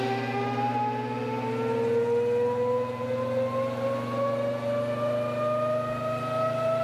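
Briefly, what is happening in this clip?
Electric motor of a motor–generator test rig switched on with a steady electrical hum.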